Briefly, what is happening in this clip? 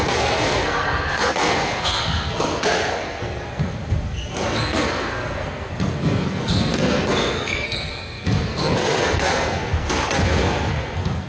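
Squash rally: the ball cracks off the rackets and the court walls in quick, irregular hits, and shoes squeak briefly on the wooden court floor.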